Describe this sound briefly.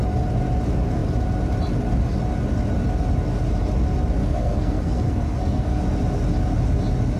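Steady running noise of a freight train at speed, heard from the locomotive cab.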